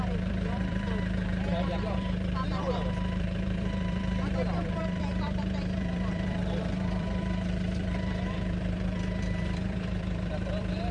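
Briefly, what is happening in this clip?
Clark forklift's engine idling steadily with a constant low hum, while a beeper sounds on and off in short tones.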